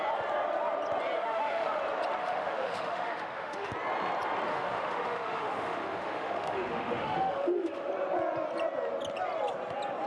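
Basketball game in an arena: a steady din of crowd voices with a basketball dribbled on the hardwood court and short sharp sounds of play on the floor.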